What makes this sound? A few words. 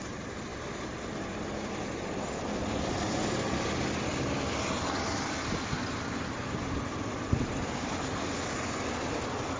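vehicle engine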